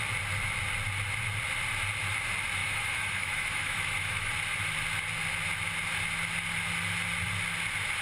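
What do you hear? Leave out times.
A car driving at steady speed, heard from inside the cabin: a low engine drone under a steady rush of road and wind noise.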